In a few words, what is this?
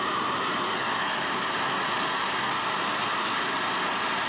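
torch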